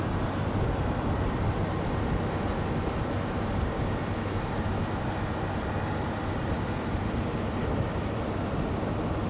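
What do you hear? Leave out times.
Wirtgen 2100 DCR cold milling machine at work: its diesel engine running steadily under load while the cutting drum grinds up the road surface. A loud, continuous mechanical din with a constant low hum.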